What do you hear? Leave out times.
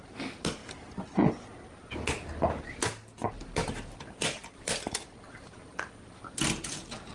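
Plastic model-kit runners rustling and clattering as they are handled.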